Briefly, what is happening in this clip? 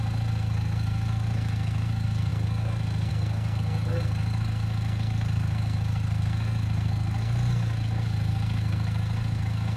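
1978 Honda CB400 Hawk TII's air-cooled parallel-twin engine idling steadily, still warm-up running after a cold start.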